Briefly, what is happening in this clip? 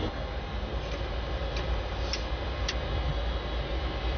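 Steady low rumble of engine and cabin noise on the flight deck of an E-3A AWACS aircraft.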